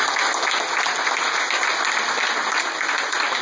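Audience applauding: many hands clapping at once, with sharp individual claps standing out of the steady patter.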